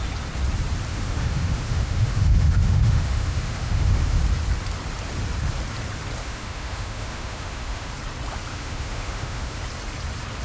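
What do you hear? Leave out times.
Steady, heavy rainfall.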